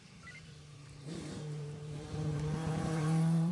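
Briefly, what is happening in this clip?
Rally car approaching at speed and passing close.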